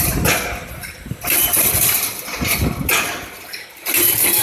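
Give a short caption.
A 2 m welded wire mesh machine running through its welding cycle, with a low mechanical rumble.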